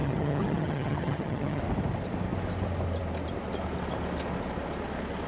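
Mitsubishi 4WD driving along a gravel track: steady engine hum with tyre and body rumble and some wind noise. A single knock, likely a bump, comes near the end.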